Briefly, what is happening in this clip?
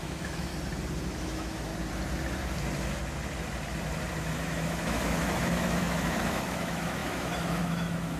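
WWII US halftracks driving past one after another, their engines running steadily with a low rumble.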